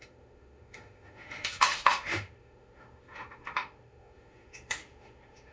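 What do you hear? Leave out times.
Dry dog-food kibble clattering and clicking against the plastic of a gumball-machine-style food dispenser as a cat works its lever and eats from the tray.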